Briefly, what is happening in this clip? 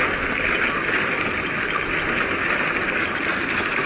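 Safari jeep driving along a rough dirt track: a steady rush of engine and wind noise with many small clicks and rattles through it.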